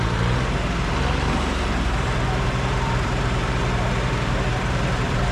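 Diesel engines of a Preet 3549 and a Sonalika DI 35 tractor running hard under load as the two pull against each other in a tug-of-war, a steady low throb of rapid firing pulses.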